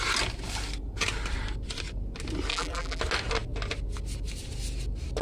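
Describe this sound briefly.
Cardboard and paperboard packaging being opened and handled.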